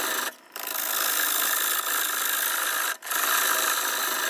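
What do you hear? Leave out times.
A turning tool cutting a spinning live-edge maple bowl blank on a wood lathe.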